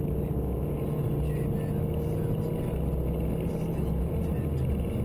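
Mini Cooper S driving at a steady speed: a steady engine drone over a low road rumble.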